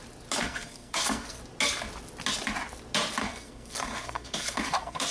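Hand potato masher pushing down through hot boiled potatoes and milk in a stainless steel pot, knocking against the pot about every two-thirds of a second. The strokes cut off suddenly just before the end.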